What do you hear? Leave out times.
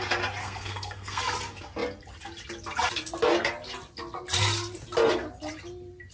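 Water pouring from a terracotta jug into an aluminium pot.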